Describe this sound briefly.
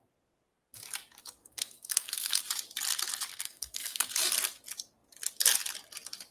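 Foil wrapper of a Topps Finest trading-card pack being torn open and crinkled by hand.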